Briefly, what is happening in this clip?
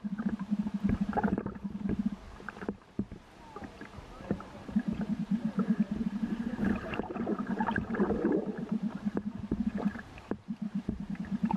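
Scuba diver breathing through a regulator underwater.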